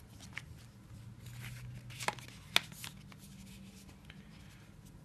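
Cardboard packaging handled by hand: the paper insert of an iPhone box is lifted out, with soft rustling and a few short clicks of card, the sharpest about two and a half seconds in.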